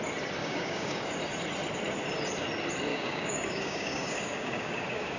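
Model railway diesel shunter moving slowly with its goods wagons, a steady whine over constant hall background noise, with short falling squeaks high up.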